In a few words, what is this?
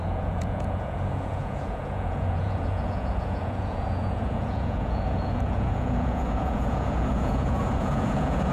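train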